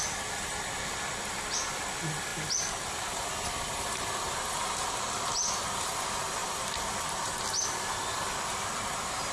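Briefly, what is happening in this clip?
Steady rush of water pouring from a garden hose into a plastic basket.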